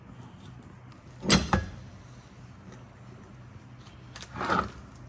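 Two brief clatters about three seconds apart, the second one longer, as a brake caliper bracket is handled among wrenches on a workbench, over a faint steady hum.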